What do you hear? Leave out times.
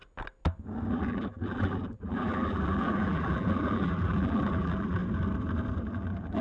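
OO gauge model coach's wheels rumbling along the rails as it is pushed by hand, heard through a camera strapped to the coach itself.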